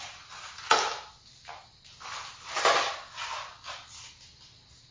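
A few brief rustles and handling noises, the loudest about a second and a half and three seconds in, as small electrical parts are picked through by hand, with quieter shuffling between.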